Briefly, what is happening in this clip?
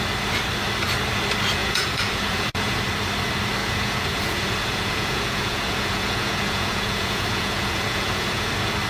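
Butter melting in a hot nonstick skillet, with scattered sharp pops and clicks over a steady background hum.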